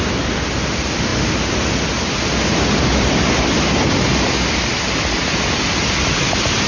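Strong wind blowing through the birch and spruce forest, a steady rushing hiss of leaves and branches, with low wind rumble buffeting the microphone. It swells a little about two and a half seconds in.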